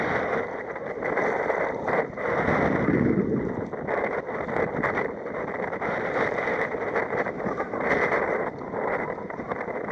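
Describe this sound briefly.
Choppy sea water rushing and splashing against a sea kayak's hull as it moves through broken tidal waves, with wind buffeting the microphone.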